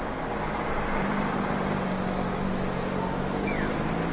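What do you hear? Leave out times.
City road traffic: motor vehicles running past, their engine tones rising and falling over a steady roadway hum.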